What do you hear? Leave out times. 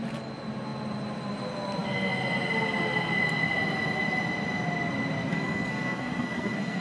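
Rhaetian Railway ABe 8/12 Allegra electric railcar train pulling into the station, its electric drive's whine falling in pitch as it slows.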